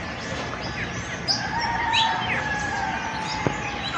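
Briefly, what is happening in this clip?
Birds chirping and calling at dawn: many short, quickly falling chirps repeated over and over, with other calls under them and a steady outdoor hiss.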